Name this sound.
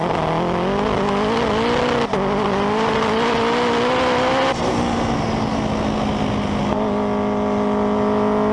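race car engine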